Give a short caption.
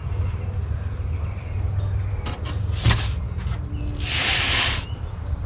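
Steady low rumble.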